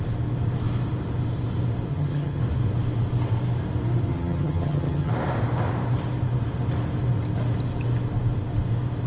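Steady low mechanical hum that holds level throughout, with a short burst of noise about five seconds in.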